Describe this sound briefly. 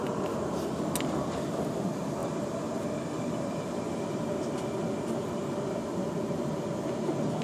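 Passenger train running at speed, heard from inside the carriage: a steady rumble of wheels and running gear, with a few faint clicks.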